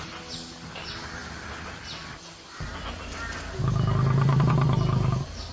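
A lion's deep roar: one long call of about a second and a half, starting about four seconds in.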